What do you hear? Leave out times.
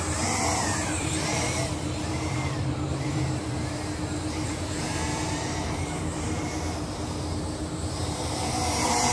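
UTO U921 quadcopter's large motors and propellers buzzing in flight, the pitch rising and falling as the throttle changes. Loudest just after takeoff.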